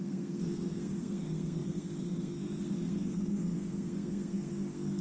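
A steady, unchanging mechanical drone with a low hum, like a running motor or fan.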